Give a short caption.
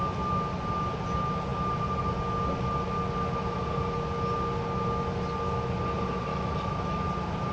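Cabin noise of a Bombardier CRJ900 rolling along the ground: its rear-mounted General Electric CF34 turbofans run at a steady setting, giving a constant low rumble under a steady two-note whine.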